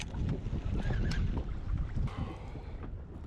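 Wind buffeting the microphone over choppy open water, with waves lapping at the boat and a few light clicks and knocks.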